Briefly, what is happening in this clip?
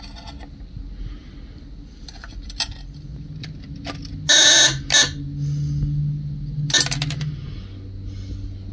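Metal tweezers clicking and scraping against the perforated tin lid and small wooden sticks of a vintage Electric Jack Straws game.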